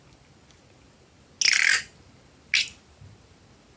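Small rubber balloon squeezed empty, its contents spurting out in a noisy rush of about half a second, then one short sharp spurt about a second later.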